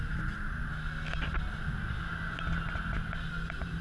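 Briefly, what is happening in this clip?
Steady low outdoor rumble and hum, with several sharp knocks and clicks at irregular spacing.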